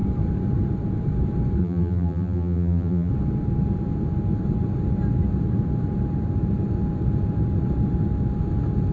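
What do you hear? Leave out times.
Cabin noise inside an Embraer E195 climbing after takeoff: the steady low rumble of its GE CF34-10E turbofans and the airflow, with a thin steady whine running through it.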